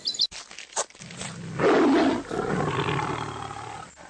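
A tiger roaring: one long, loud roar that starts about a second in, is loudest around two seconds in and fades toward the end.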